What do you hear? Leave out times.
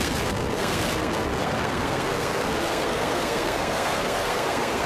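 Loud, steady rush of wind over the microphone of a motorcycle ridden at high speed.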